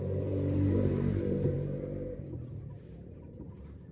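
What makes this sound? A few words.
vehicle engine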